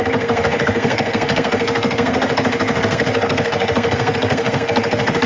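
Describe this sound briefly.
Bernina 790 embroidery machine stitching steadily in fast-forward as it sews out green stockings on an appliqué block.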